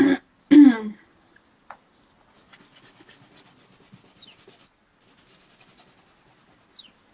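Two short vocal sounds just after the start, then a pen scratching faintly on paper in short strokes while drawing.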